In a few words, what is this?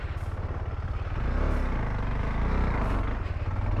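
motorcycle engine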